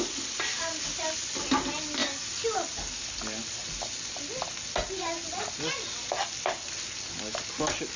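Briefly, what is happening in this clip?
Sausage meat sizzling as it fries in a pot, a steady hiss.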